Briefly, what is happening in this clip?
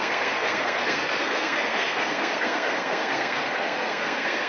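Conrail freight train of open-top hopper cars rolling past.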